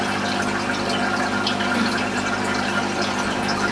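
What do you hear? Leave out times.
Aquarium pump running: a steady hum with water trickling and splashing.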